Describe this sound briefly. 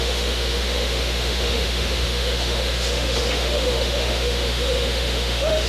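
Background murmur of voices in a pool hall over a steady low hum, with a few faint clicks of pool balls from other tables.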